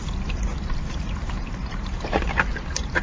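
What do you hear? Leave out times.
Water trickling steadily in a small woodland stream, with a European badger rustling and scratching through leaf litter as it forages close to the microphone.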